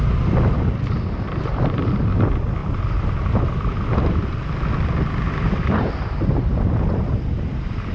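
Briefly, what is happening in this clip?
Riding in a vehicle through city traffic: a steady low engine and road rumble.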